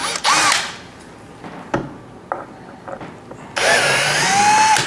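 Cordless drill backing screws out of a driftwood mount base: a short run of the motor just after the start, then a longer run of a little over a second from about three and a half seconds in, its whine shifting in pitch, ending in a sharp click.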